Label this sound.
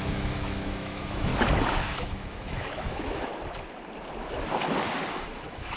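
waves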